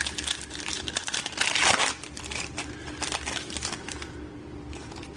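Foil wrapper of a Panini Prizm trading-card pack being torn open and crinkled in the hands: a dense crackle of small clicks, loudest about one and a half seconds in, fading to light rustling near the end.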